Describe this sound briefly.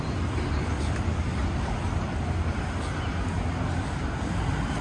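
Road traffic.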